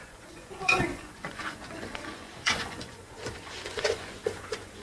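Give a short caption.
Scattered light clicks and knocks.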